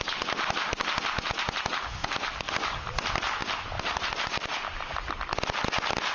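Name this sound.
firecrackers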